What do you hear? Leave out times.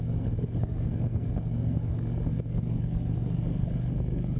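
Cruiser motorcycle engine running steadily while riding at highway speed, a constant low drone.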